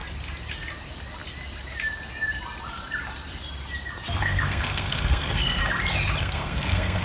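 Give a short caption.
Outdoor ambience.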